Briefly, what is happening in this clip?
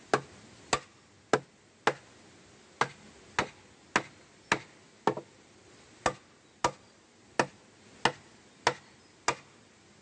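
A hand tool striking over and over.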